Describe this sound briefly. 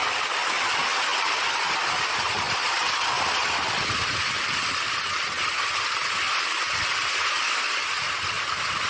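Heavy rain falling steadily, with water running off an edge close by: a loud, even hiss with no break.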